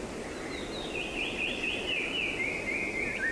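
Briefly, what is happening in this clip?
Forest ambience made of spliced segments. Songbirds chirp in quick, falling phrases over a hiss, and the sound cuts abruptly several times to a steady high-pitched drone.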